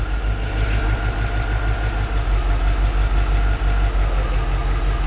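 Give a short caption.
1992 Corvette V8 idling unevenly with a misfire, a miss that the technicians put on the left bank from the O2 readings. A steady high whine runs over the engine sound.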